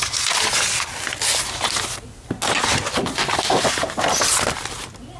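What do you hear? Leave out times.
Paper folders and sheets being handled and shuffled: rustling and crinkling of paper in short, irregular bursts.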